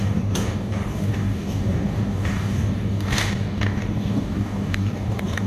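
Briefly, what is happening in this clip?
Supermarket ambience: a steady low hum with scattered rustling and clicks.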